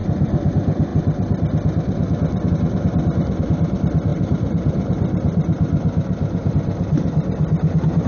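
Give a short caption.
British Anzani Iron Horse walking tractor's engine running steadily while standing, an even, rapid string of firing beats, running well.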